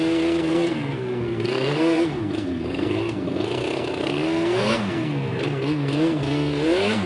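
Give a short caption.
Quad ATV engine heard up close from the rider's seat, revving up and down again and again as the throttle is worked on a sandy trail, with the machine rattling.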